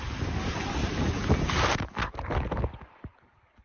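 Water rushing and wind buffeting the microphone during a ride down a water slide, ending in a splash into the pool about two seconds in. After the plunge the sound drops away sharply, muffled, with a few faint bubbly clicks.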